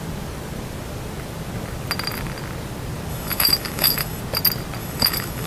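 An American Shorthair kitten wrestling and kicking a large stuffed kick toy: a few faint ticks, then four sharp, short clinks with a high ring, about half a second apart, in the second half.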